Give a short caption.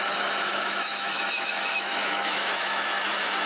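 Electric bone saw (JG210) running: a steady motor hum under a continuous, noisy whir.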